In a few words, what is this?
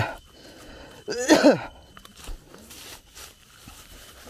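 human voice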